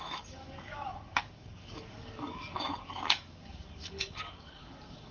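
Light aluminium bowl clinking and scraping against a cement path as a small child sets it down and handles it, several short sharp metallic clinks spread over a few seconds.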